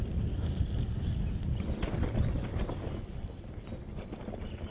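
Mountain bike rolling down a rocky trail: tyres and frame knocking and rattling over the stones under a low wind rumble on the microphone. A few short high chirps come in the second half.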